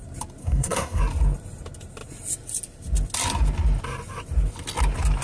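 Handling noise from a plastic drink cup with a straw, close to the phone's microphone: clusters of dull low thumps with a few sharp clicks and rustles.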